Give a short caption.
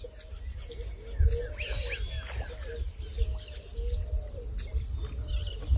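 Birds chirping and calling with many short repeated notes, over a steady high insect buzz.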